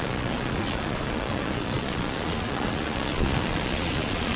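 Steady hiss of rain and wind, with a brief low thump about three and a half seconds in.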